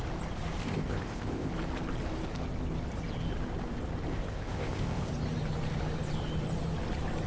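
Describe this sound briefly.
A Chaparral 276 SSX bowrider's engine running at an easy cruise, heard at a distance across the lake as a steady low drone over water noise.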